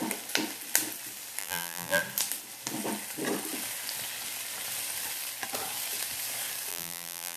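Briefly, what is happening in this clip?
Onions and bell peppers sizzling in hot oil in a non-stick pan as fried chicken pieces are tipped in and stir-fried with a slotted spatula. Scrapes and knocks of the spatula against the pan sound over a steady sizzle.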